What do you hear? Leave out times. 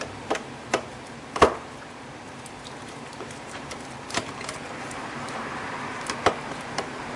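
Scattered clicks and taps of a long screwdriver working out the screws of a plastic air filter housing.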